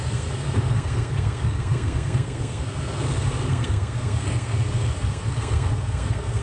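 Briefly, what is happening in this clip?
A diesel passenger jeepney's engine and road noise rumble steadily, heard from inside the open-backed passenger cabin.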